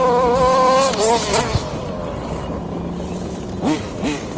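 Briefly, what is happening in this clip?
Losi RC car's motor running at speed, a thin buzzing note that holds steady.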